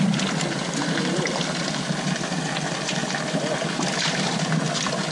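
Muddy water sloshing and splashing as people wade through a mud wallow and scoop mud onto elephants, with a few sharper splashes.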